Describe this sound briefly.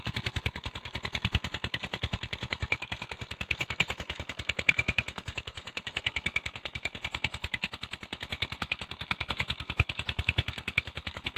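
Small Petter diesel engine running steadily, driving a tube well pump, its exhaust beating out a rapid, even thump. Water splashes from the pump's outlet pipe into the channel underneath.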